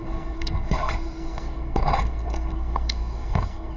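Sharp clicks of eating utensils against a metal tray and sauce bowl while eating noodles and squid: three clicks about a second apart, the loudest about two seconds in, over a faint steady hum.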